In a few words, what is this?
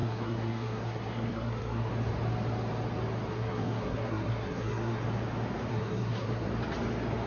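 electric train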